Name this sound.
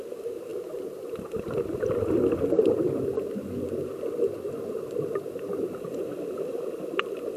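air bubbles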